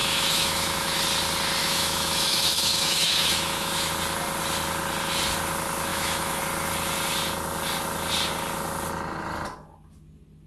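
Airbrush spraying paint with a steady hiss over the hum of its air compressor. The sound cuts off suddenly about nine and a half seconds in.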